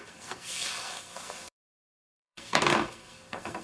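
A notched wooden key sliding in a wooden pin-tumbler lock, lifting the wooden pins and moving the wooden latch bolt: wood rubbing and clicking. A louder wooden clack comes about three seconds in, followed by a few small clicks.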